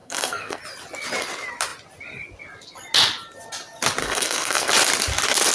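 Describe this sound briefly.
A plastic Lay's potato chip packet crinkling as it is handled and pulled open: one sharp crackle.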